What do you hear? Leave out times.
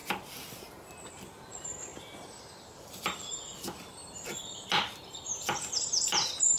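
Small birds chirping in short runs of high calls, with scattered light clicks and taps of a utensil handling food on a wooden board.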